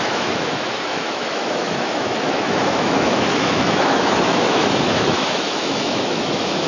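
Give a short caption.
Ocean surf breaking and washing up the sand, a steady rushing, with wind buffeting the microphone.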